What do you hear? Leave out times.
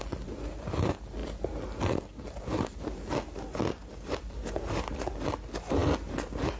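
Shaved ice being bitten and chewed close to a microphone: a rapid, continuous run of crisp crunches.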